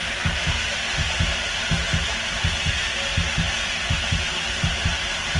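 Steady rush of running water with soft, irregular low thumps about three a second, heard from inside the closed launch capsule of a trapdoor water slide.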